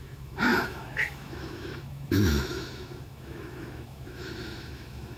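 A person breathing close to the microphone, with two short louder breaths, one just under half a second in and one about two seconds in, over a faint background.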